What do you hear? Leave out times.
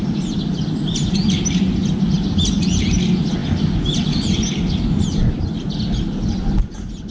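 Small birds chirping busily over a steady low hum.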